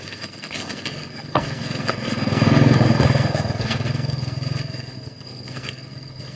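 Engine of a passing motor vehicle, a low hum that swells about two seconds in and fades away; a sharp click just before it.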